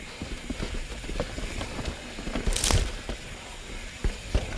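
Mountain bike riding along a dirt trail: steady tyre and trail noise with frequent irregular knocks and rattles from the bike, and a loud brief rush about three seconds in.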